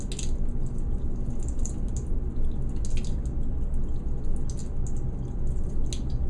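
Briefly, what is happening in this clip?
Deionized water squirted from a plastic wash bottle onto the cadmium pins of a microplate-lid nitrate reductor, running off and dripping into a lab sink. It makes a steady trickle with irregular splashing drips. This is the rinse that clears off the acid cleaning solution.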